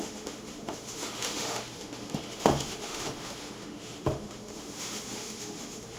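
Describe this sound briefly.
Clear plastic shrink wrap crinkling as it is peeled and pulled off a long cardboard box, with a scattering of sharp crackles and a few light knocks of the box being handled.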